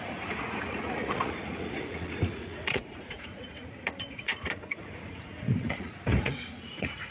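Hand tools and car parts clicking and knocking during work inside a car's dashboard: a steady background noise at first, then a string of sharp knocks from about two and a half seconds in, with two duller thumps around five and a half seconds in.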